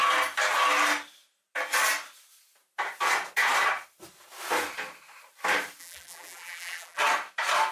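A run of short scraping and rubbing sounds on wood, about eight in a row with short gaps, as a person shifts on his knees along a plywood and timber boat floor.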